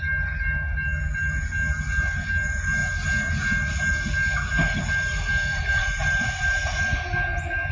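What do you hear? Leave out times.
A 3000/3100 class diesel railcar approaching and slowing into a station.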